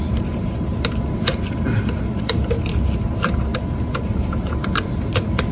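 Irregular small clicks and taps of metal and plastic as the wiring and terminal hardware are fitted by hand to a newly installed starter's solenoid, over a steady low background hum.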